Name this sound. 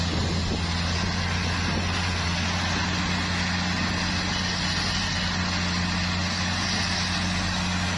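bulldozer engine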